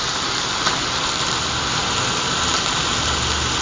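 Chicken breasts sizzling steadily inside a closed contact grill and panini press cooking on high, with a few faint ticks.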